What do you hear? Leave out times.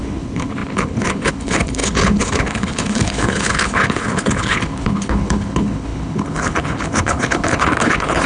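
A plastic tool scraping pressed glitter eyeshadow out of a palette pan: dry scratching with many small clicks, coming in several bouts.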